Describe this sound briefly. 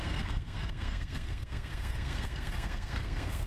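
Tractor engine running steadily under load as it pulls a mounted plough, a constant low rumble.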